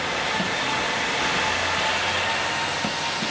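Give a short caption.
Diesel railcar of the KiHa 40 series running as it pulls out of the station: a steady low engine hum under a faint whine that rises slightly in pitch.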